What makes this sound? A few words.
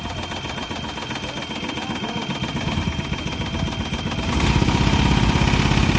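ATV engine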